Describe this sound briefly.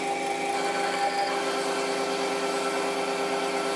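Metal lathe parting off a turned bar with a parting tool under coolant: a steady run of machine whine and cutting hiss, dipping briefly a few times as the cut goes on.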